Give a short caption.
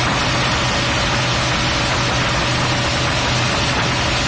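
Tow boat's engine running steadily at speed, a constant low hum under an even rush of wind and churning wake water.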